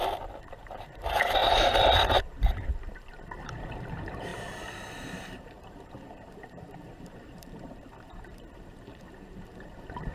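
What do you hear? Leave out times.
Scuba diver's exhaled regulator bubbles underwater.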